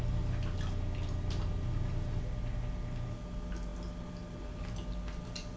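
Small scattered clicks of chopsticks and mouth sounds as a man eats cured mackerel, over a steady low hum.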